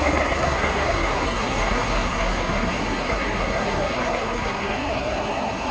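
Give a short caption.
SNCF BB 67400 diesel locomotive hauling RRR coaches, passing at close range: its diesel engine running and its wheels rolling on the rails.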